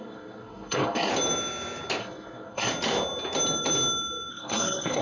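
1966 Gottlieb Cross Town electromechanical pinball machine in play: a run of sharp mechanical clacks from its flippers, bumpers and scoring mechanism starting about a second in, each set off by ringing scoring tones that hang on between hits.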